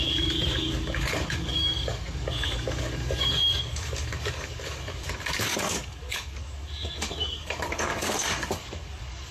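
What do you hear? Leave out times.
Screwdriver clicking and scraping on the screws of a car ECM's aluminium casing as they are undone.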